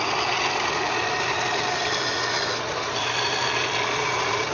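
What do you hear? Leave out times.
Metal-cutting band saw running with its blade cutting through sheet metal: a steady whirring hum with hiss and rasp.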